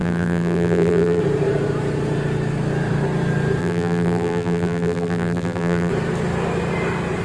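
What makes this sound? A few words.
engine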